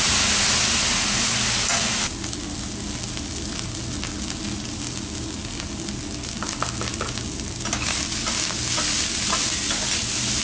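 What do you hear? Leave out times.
Egg fried rice sizzling on a steel teppanyaki griddle while metal spatulas scrape, chop and toss it against the plate.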